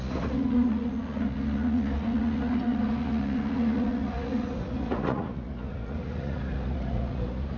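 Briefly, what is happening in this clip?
Volvo EC220 tracked excavator working, its diesel engine and hydraulics running steadily with a whining tone that fades and returns as the boom and bucket move. A few knocks come as the bucket works the soil.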